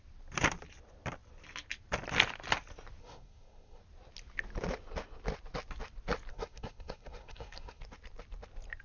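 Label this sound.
snack chewing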